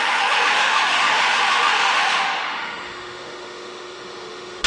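A freshly installed hot rod engine running in a pickup on its first start-up in the truck. It holds a steady fast idle, drops to a quieter, lower idle about two and a half seconds in, then jumps abruptly back up near the end.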